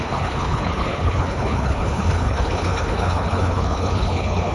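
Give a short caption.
John Deere tractor's diesel engine running steadily as it pulls a MaxEmerge 2 planter past, growing slightly louder as it nears.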